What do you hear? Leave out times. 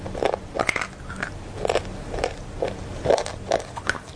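Close-miked biting and chewing of a Milkybar white chocolate bar.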